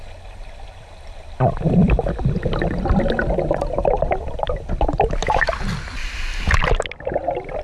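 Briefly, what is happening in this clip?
Water sloshing and gurgling, heard muffled through a submerged camera, with sharp knocks among the noise.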